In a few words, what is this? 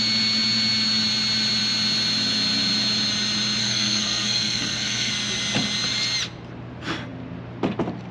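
cordless drill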